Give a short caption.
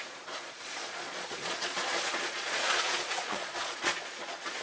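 Cardboard boxes being handled and shifted: scattered knocks and clicks.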